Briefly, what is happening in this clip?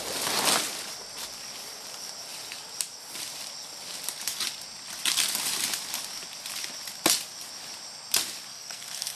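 Manual work.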